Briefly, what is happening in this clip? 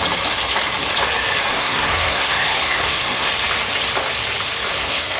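Chicken pieces frying in hot oil in a pot.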